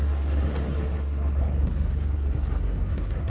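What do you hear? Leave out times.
A houseboat's generator engine running with a steady low drone, with a few faint clicks over it.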